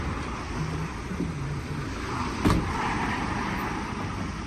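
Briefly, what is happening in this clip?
Ford Transit's 2.0 TDCi EcoBlue four-cylinder diesel running at a steady idle, a low rumble heard from outside the van.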